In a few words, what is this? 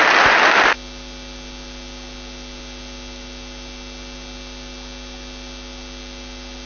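applause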